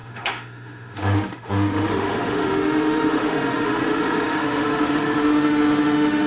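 Elna Lotus SP sewing machine starting up about one and a half seconds in, after a few soft knocks, and then running at a steady speed with a steady whine. It is test-sewing the first long zigzag bar of a buttonhole.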